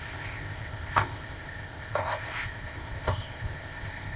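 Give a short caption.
A black spatula scraping and tapping against a non-stick frying pan as it slides under a tortilla to flip it: a few light knocks and a brief scrape.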